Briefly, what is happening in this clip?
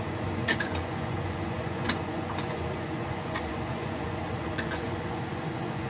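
Metal spatula clinking and scraping against a stainless steel pan as a whole chicken is moved in its sauce.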